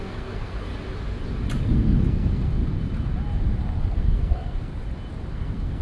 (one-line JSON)
{"title": "Sec., Xinyi Rd., Da’an Dist., Taipei City - Walking on the road", "date": "2015-07-23 13:14:00", "description": "walking in the Street, Traffic noise, Sound of thunder", "latitude": "25.03", "longitude": "121.56", "altitude": "24", "timezone": "Asia/Taipei"}